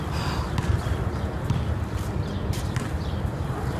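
A basketball bouncing on an outdoor asphalt court, four hard thuds about a second apart, over the low rumble of skateboard wheels rolling.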